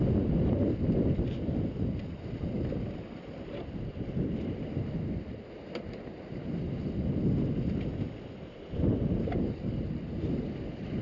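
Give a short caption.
Rotary screw fish trap turning in a river current: water rushing and churning through the rotating cone and debris-filled live box, in uneven surges.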